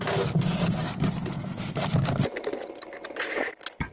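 Vintage Barbie Mountain Ski Cabin vinyl play-set case being opened and folded out by hand: faint rustling and crinkling of the stiff vinyl with small clicks, thinning out in the second half.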